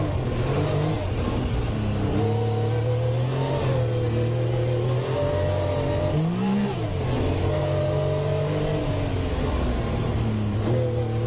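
Supercharged Yamaha YXZ1000R side-by-side's three-cylinder engine heard from the cockpit, its revs rising and falling several times as it is driven, with a sharp dip and quick climb in revs about six and a half seconds in.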